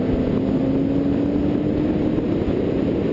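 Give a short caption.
Car engine and road noise while driving, heard loud and steady.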